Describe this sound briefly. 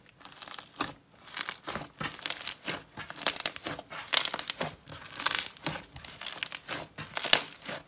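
Hands kneading and pressing a grainy, foam-textured slime, giving a quick run of short crackles and pops.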